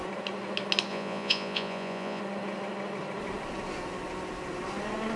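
Mini lathe running with its spindle turning, a steady hum, while a countersink in the tailstock chamfers the bore of an aluminium part. A few light ticks in the first two seconds.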